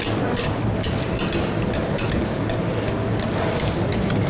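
Wire balloon whisk beating butter into mashed potato in a stainless steel saucepan. The wires tick against the pot two or three times a second, growing fainter in the last second or so.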